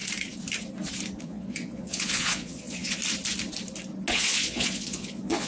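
Aluminium foil crinkling as it is folded and rolled by hand around a RAM stick, in irregular rustles with the loudest burst a little past halfway.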